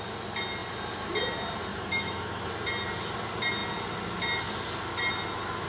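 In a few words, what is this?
locomotive bell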